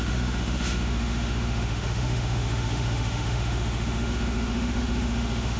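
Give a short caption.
1991 Yamaha FZR600 Genesis's inline-four engine idling steadily.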